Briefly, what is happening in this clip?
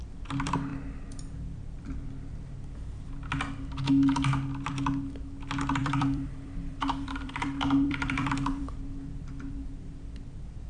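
Typing on a computer keyboard.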